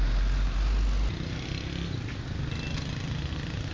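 Road traffic noise: vehicle engines running in busy street traffic. A deep low rumble stops abruptly a little over a second in, leaving a lighter mixed engine noise.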